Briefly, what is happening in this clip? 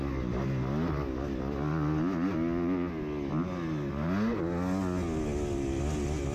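Kawasaki KX250 four-stroke motocross bike engine at full effort, its pitch climbing and dropping over and over as the throttle is opened and closed and it shifts through the gears on a fast lap. Heard close up from the rider's camera.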